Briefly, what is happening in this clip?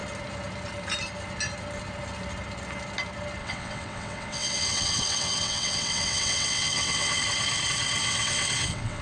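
Wood lathe running with a hand-held turning tool cutting the spinning wooden vase in several scraping passes, some with a high squeal.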